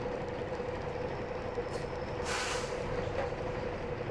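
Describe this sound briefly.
Optare Versa single-deck bus heard from inside the cabin, its engine running with a steady drone and a constant hum.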